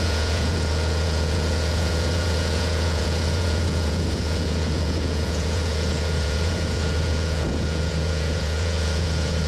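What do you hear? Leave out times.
Potato harvester at work: a heavy diesel engine drones steadily under a broad machinery noise.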